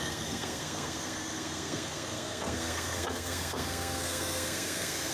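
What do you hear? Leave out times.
Komatsu PC500-10 hydraulic excavator travelling on its tracks: the diesel engine runs steadily under load while the steel track chains clank.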